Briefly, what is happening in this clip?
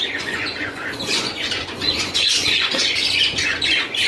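Large tailoring shears snipping and crunching through cotton blouse fabric on a wooden table, with a few sharper clacks. Birds chirp steadily in the background.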